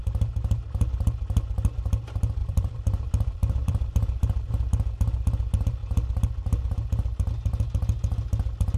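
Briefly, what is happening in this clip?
1968 Triumph T100C's 500cc parallel-twin engine running just after a cold start.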